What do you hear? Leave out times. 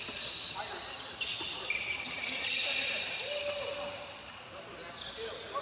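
A basketball bouncing and dribbling on a hardwood gym floor, with voices of players and spectators echoing in the gym.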